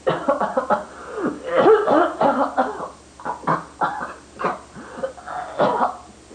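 A man laughing: a run of short bursts of laughter, then a few shorter chuckles.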